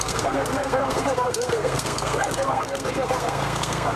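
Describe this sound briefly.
Hooves of trotting horses clip-clopping on a tarmac road as they pull two-wheeled rekla racing carts, under continuous shouting voices.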